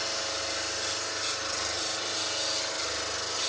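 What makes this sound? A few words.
bench grinder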